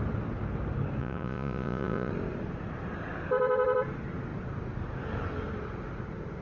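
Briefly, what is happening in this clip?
Motorcycle riding in traffic, its engine and road and wind noise steady.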